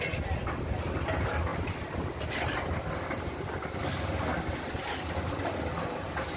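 Portable drum concrete mixer's engine running steadily, with a few short scrapes and knocks of a hand tool on wet concrete.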